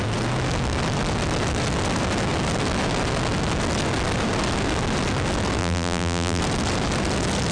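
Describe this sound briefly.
Onboard sound of a radio-controlled model airplane in flight: its propeller and motor running under heavy wind buffeting on the microphone, loud throughout.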